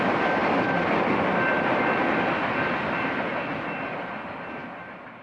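Freight train of autorack cars rolling past on the rails, the rumble of the wheels fading steadily away as the tail of the train goes by. The sound dies out near the end.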